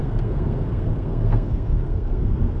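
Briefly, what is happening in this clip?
Steady low rumble of wind and road noise from a bicycle-mounted action camera while riding on asphalt.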